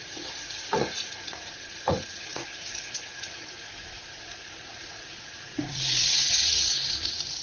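Pirozhki frying in vegetable oil in a pan, a steady sizzle with a few sharp knocks of a wooden spatula against the pan as they are turned over. About six seconds in, the sizzle swells loudly for a second or so as another pie is flipped into the hot oil.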